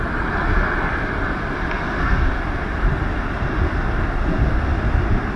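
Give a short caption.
Wind buffeting the microphone in a steady low rumble, over the continuous wash of heavy surf breaking on rocks below.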